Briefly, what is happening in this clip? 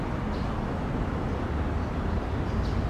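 Open-air railway platform ambience: a steady low rumble and hiss of distant traffic, with a few faint, brief high-pitched sounds.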